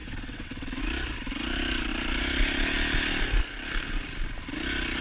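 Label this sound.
dirt bike engine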